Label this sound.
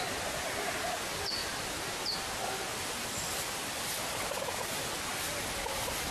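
animal call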